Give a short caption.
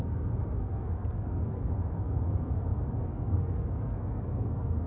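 Car on the move.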